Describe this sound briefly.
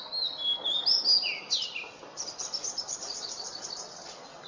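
Oriental magpie-robin (kacer) singing.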